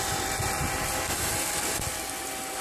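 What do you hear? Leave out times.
Small handheld electric blower running steadily: a high motor whine over a rush of air.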